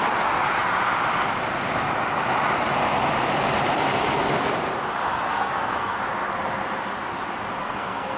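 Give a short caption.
Motorway traffic of lorries and cars passing below, a steady rush of tyre and engine noise.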